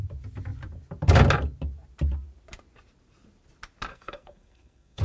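Refrigerator shelves being lifted off their rear hooks and handled: a series of knocks and clatters. The loudest comes about a second in, with another cluster near the end and a few single clicks between.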